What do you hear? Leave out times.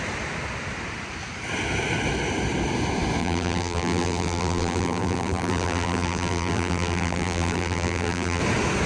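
Ocean surf breaking on a sandy beach, waves rolling in and washing up the sand in a steady wash that swells and ebbs.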